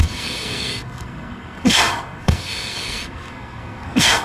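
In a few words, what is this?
breathing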